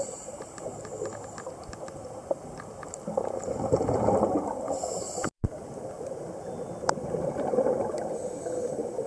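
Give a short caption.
Scuba regulator breathing underwater: a short hiss on each inhale.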